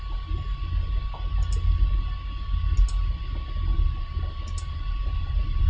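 Computer mouse button clicking: five double clicks, each a press and release, about every one and a half seconds as points are placed, over a low rumble.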